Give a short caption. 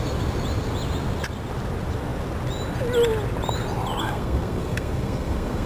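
Steady outdoor background noise with birds chirping.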